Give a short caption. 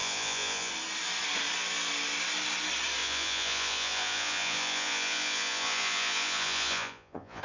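Handheld power tool cutting through a mobile home's plywood subfloor, at the edge of a rotted section.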